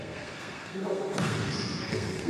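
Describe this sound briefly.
Game sounds of basketball on a hardwood gym floor: the ball bouncing, with players' voices calling out, echoing in a large hall.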